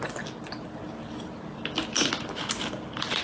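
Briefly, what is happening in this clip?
A man drinking from a plastic soda bottle: faint swallows and small clicks and crinkles of the plastic.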